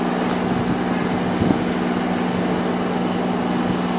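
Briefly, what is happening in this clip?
A steady low hum from an idling vehicle engine over light outdoor background noise.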